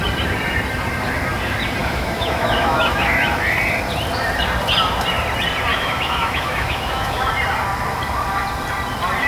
草楠濕地, 桃米里, Puli Township - wetlands
in the wetlands, Bird sounds, Traffic Sound
Zoom H2n MS+XY
Nantou County, Taiwan, 27 March 2016